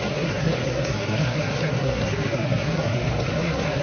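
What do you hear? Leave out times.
Liquid bubbling steadily in cooking, over a steady hum.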